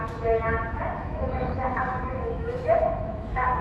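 Gulls calling repeatedly: several high, harsh, pitched calls one after another, over a steady low rumble.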